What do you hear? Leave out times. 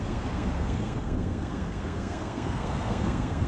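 Wind buffeting the microphone with a steady low rumble, over the wash of small waves breaking on the sea.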